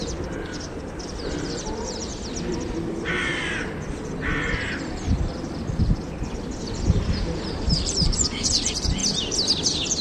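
Birds calling: two short, louder calls from one bird about three and four and a half seconds in, and many quick, high chirps from small birds that grow busier near the end. A few low thuds come between them.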